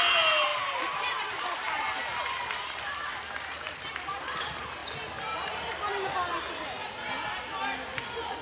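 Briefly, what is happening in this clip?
Indoor volleyball rally: the ball being struck and hitting the hardwood court in sharp knocks, amid players and spectators shouting and calling out, echoing around a large gym.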